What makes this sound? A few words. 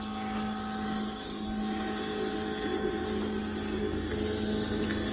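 pick-and-place machine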